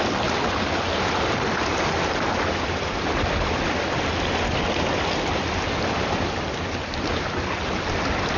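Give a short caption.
Sea waves washing over and around shoreline rocks.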